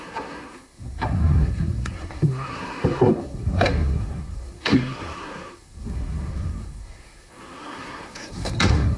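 Solid-brass screws, lubricated beforehand, being turned into a cabinet door hinge with a hand screwdriver: a series of noisy turns, each about a second long, with a sharp click about five seconds in and another near the end.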